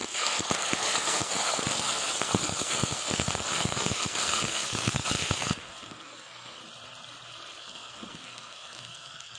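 Canned sardines in tomato sauce hitting hot oil in a frying pan: loud sizzling and spattering with many sharp crackles. About five and a half seconds in it drops suddenly to a quieter, steady sizzle as the sauce simmers.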